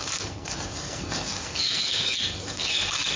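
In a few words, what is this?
pouring seed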